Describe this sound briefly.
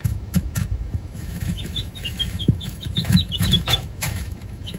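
Month-old ISA Brown chicks peeping, soft high chirps in short runs, with light ticking and scratching in wood-shaving bedding.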